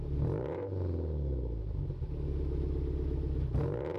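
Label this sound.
car engine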